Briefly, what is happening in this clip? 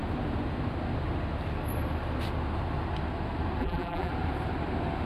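Steady outdoor city background noise: a continuous low rush of traffic.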